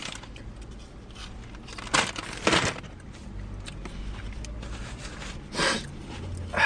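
Brown paper takeaway bag being handled and crumpled, with a few sharp crinkles, over a steady low rumble.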